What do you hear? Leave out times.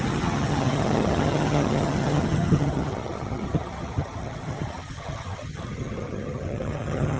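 Ocean surf breaking and washing up a sandy beach, with wind buffeting the microphone.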